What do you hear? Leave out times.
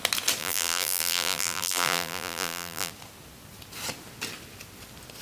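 Foil wrapper of a Pokémon booster pack crinkling and tearing with sharp crackles as it is opened by hand.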